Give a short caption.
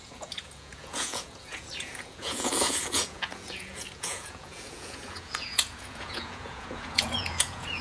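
Close-miked eating of yellow-braised pork trotters: wet chewing, lip smacks and sucking on the soft gelatinous skin, with many short clicks from the mouth.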